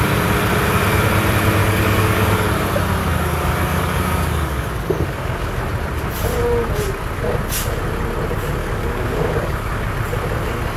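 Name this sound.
diesel engine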